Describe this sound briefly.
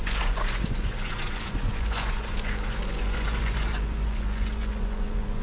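Off-road 4x4's engine running steadily under a heavy low rumble of wind on the microphone, with scattered knocks and rattles.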